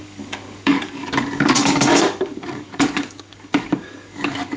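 Aluminium dome of a full-size R2-D2 replica being lowered and seated onto its base plate: a sharp metal knock about a second in, then metal scraping and clattering against metal, with more single knocks.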